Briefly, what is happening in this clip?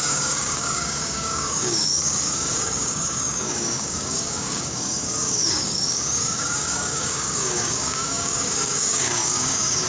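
Walkera V120D02S mini electric flybarless RC helicopter flying: a high-pitched motor and rotor whine that keeps rising and falling in pitch as it manoeuvres. Wind buffets the microphone.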